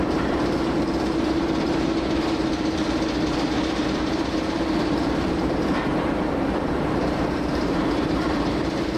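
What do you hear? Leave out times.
Diesel locomotive engine running steadily at idle, with a constant low hum.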